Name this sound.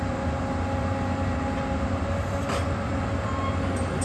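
excavator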